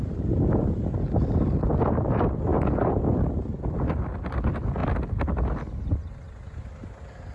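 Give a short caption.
Wind buffeting the microphone in uneven gusts.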